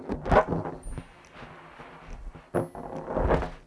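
A man blowing breath into a rubber balloon to inflate it, in two long blows, the second starting a little after two seconds in, with dull low thumps.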